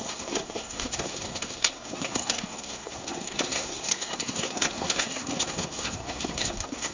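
A two-wheeled handcart with spoked wheels being pushed over a gravel dirt road, together with footsteps on the gravel: a steady crunching full of irregular small clicks and rattles.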